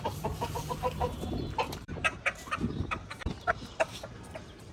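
Domestic chickens clucking: a quick run of short clucks for about the first two seconds, then scattered single clucks and clicks.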